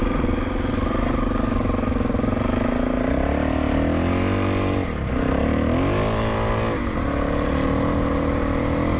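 Suzuki DR-Z400E's single-cylinder four-stroke engine under way, with two quick rises in revs, each ending in a drop as it shifts up, about three and a half to six and a half seconds in, then settling to a steady cruise.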